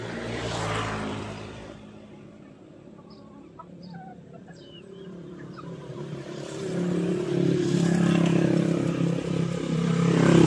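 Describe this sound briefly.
Gamecocks in a pen clucking, with a rooster crowing.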